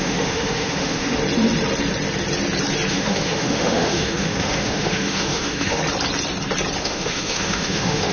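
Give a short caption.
Tap water pouring into a bowl of strawberries while a hand rubs and swishes them to wash them.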